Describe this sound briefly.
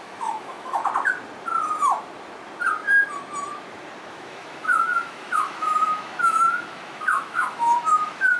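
Pied butcherbird singing: a long run of short, clear whistled notes that slide up and down, delivered in phrases of a few notes with brief pauses between them.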